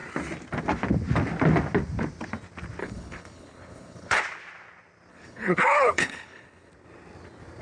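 A small firecracker's lit fuse fizzing and crackling for about three seconds, then one sharp bang. A short wavering cry follows about a second and a half later.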